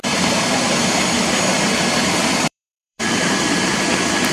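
Steady, loud aircraft engine noise on an airport apron. It cuts out for about half a second near the middle.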